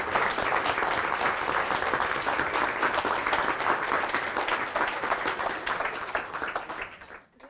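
Audience applauding steadily, the clapping fading over the last second and then cutting off near the end.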